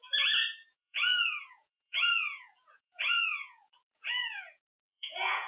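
Alexandrine parakeet giving a series of six calls, about one a second, each sliding down in pitch; the last call is harsher.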